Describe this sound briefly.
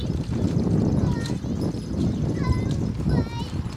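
Hoofbeats of a team of two Percheron draft horses walking on a gravel drive.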